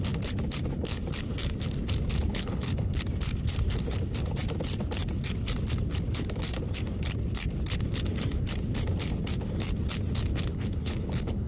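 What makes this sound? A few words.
ratchet wrench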